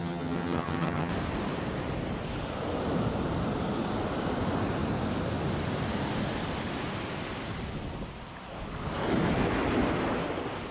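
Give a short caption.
Ocean surf breaking and washing up over a sandy beach in the shore break, a steady rush of foaming water.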